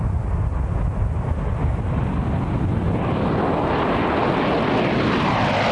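Jet engines of a B-2 Spirit stealth bomber flying low overhead: a loud low rumble, joined after about three seconds by a rising hiss that grows louder and sweeps down in pitch as the bomber passes right over.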